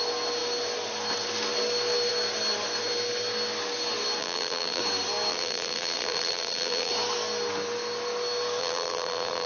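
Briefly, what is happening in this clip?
Helix Turbo upright vacuum cleaner running over office carpet, its motor giving a steady whine over the rush of suction.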